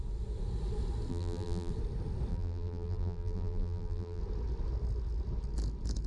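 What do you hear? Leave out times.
Wind buffeting the microphone of a GoPro on a racing bicycle at speed: a loud, steady rumble, with scattered sharp clicks and ticks.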